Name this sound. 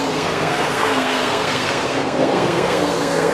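race car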